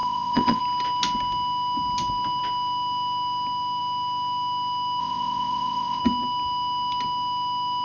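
Steady, unchanging test tone from a small audio oscillator, fed in to check the CB transmitter's FM deviation. A few light clicks and knocks of handling fall over it, the sharpest about two-thirds of the way through.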